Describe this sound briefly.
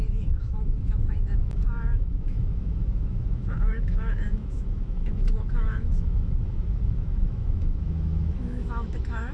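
Steady low rumble of a car on the move, heard from inside the cabin.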